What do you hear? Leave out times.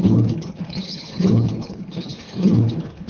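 Bag packing machine running, with a regular cycle.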